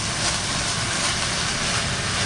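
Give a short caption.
Shredded chicken and tomato sauce sizzling gently in a frying pan while being stirred with a silicone spatula.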